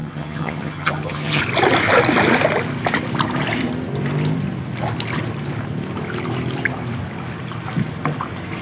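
Kayak paddles dipping and splashing in calm water, with a louder rush of water about one and a half seconds in and a few sharp knocks.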